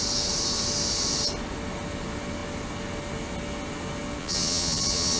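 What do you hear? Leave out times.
Ultrasonic cleaning tank full of water running, with steady churning water noise and a high hiss from the ultrasonic oscillation.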